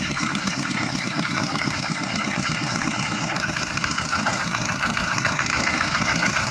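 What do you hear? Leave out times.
Two-wheel walking tractor's single-cylinder diesel engine running steadily under ploughing load, a fast even chugging, with water and mud splashing around the disc plough.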